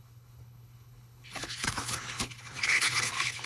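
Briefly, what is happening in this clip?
Pages of a small paper diary booklet being flipped through by hand.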